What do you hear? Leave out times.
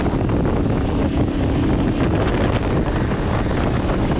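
Heavy wind buffeting the microphone of a motorcycle ridden at road speed, with the Aprilia Tuareg 660's parallel-twin engine running steadily underneath.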